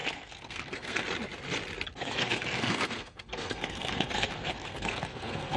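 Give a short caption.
Thin tissue wrapping paper in a shoebox rustling and crinkling as it is unfolded and pulled back by hand, a near-continuous run of rustles with a few brief pauses.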